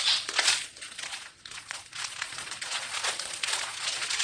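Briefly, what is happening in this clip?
Plastic packaging of a diamond painting kit crinkling and rustling on and off as it is handled and unwrapped.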